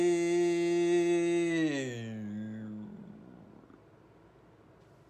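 A person's voice holding a long "eee" on one steady pitch, which slides down and trails off about two seconds in.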